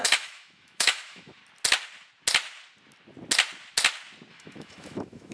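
Remington 597 semi-automatic rimfire rifle firing six shots at an uneven pace, roughly half a second to a second apart, each a sharp crack with a short ringing tail.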